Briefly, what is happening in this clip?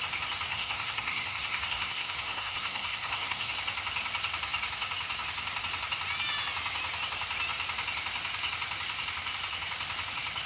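Rice threshing machine running steadily, its single-cylinder diesel engine driving the threshing drum while rice straw is fed in and threshed grain pours out.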